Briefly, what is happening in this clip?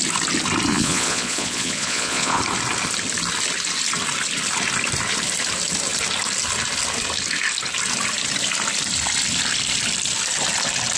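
Tap water pouring steadily into a glass bowl of vegetables in a sink and splashing as carrots and pea pods are rinsed by hand.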